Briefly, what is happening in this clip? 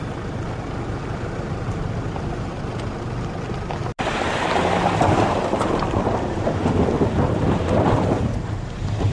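Wind rumbling on the microphone over off-road SUVs driving slowly on a rocky gravel trail.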